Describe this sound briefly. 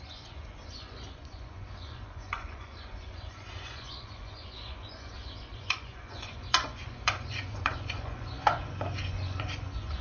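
Light clicks and taps of kitchen handling as thick cake batter is poured slowly from a plastic container into a round cake tin.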